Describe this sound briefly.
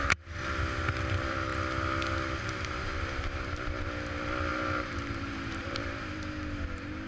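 Yamaha 125 dirt bike engine running under way at speed.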